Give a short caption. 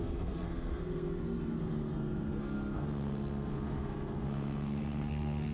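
Motorcycle engine running hard, its pitch falling and rising again several times as the throttle and speed change.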